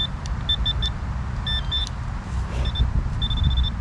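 Metal detector giving short, high-pitched beeps in irregular stutters, with longer runs of beeps near the end, signalling a metal target; a steady low rumble runs underneath.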